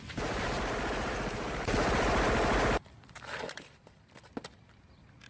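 Rapid automatic gunfire from a pistol and a rifle, a dense volley that gets louder about two seconds in and cuts off suddenly about three seconds in. A few faint knocks follow.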